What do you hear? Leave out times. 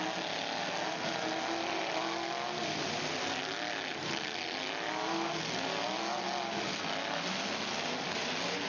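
Engines of several demolition-derby trucks revving up and down at once. Their pitches rise and fall and overlap continuously.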